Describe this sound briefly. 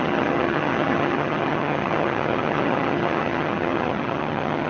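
Steady noise of jet aircraft in flight: an even rush of engine and airflow noise, with a faint thin high whine above it.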